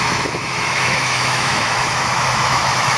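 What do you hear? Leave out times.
Twin turboprop engines of an ATR airliner running at high power.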